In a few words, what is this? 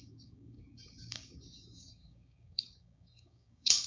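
folding knife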